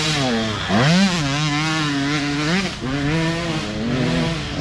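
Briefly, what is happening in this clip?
Dirt bike engines revving and shifting, their pitch rising and falling over and over.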